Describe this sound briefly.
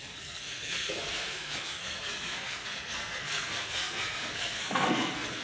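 Decorative wall paint being worked onto a wall by hand.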